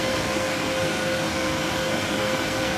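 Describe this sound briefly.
Steady fan-like machine hum with a constant mid-pitched tone running through it.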